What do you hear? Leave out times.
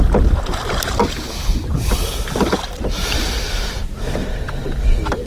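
Water splashing and lapping at the side of a boat, with scattered knocks and clicks, as a landed musky is handled in a landing net over the gunwale.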